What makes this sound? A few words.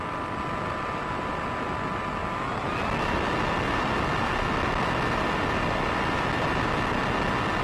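model airplane motor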